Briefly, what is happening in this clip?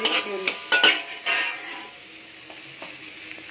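Chopped garlic and onion sizzling in melted butter in a steel wok, with a metal spatula scraping and clinking against the pan in three spells of stirring.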